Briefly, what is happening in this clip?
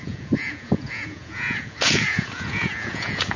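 Crows cawing over and over.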